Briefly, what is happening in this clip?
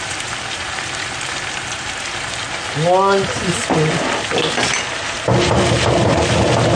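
Tuna steaks sizzling in oil and lemon juice in a nonstick frying pan.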